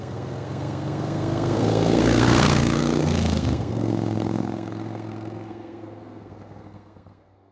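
A motorcycle engine passing by. It swells up, is loudest about two and a half seconds in, drops in pitch as it goes past, and fades away.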